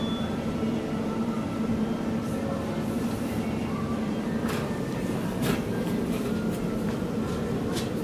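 Steady rumbling hum with a low droning tone in an elevator lobby, broken by two sharp clicks about five and six seconds in as a 2005 KONE MiniSpace traction elevator arrives and its landing doors open.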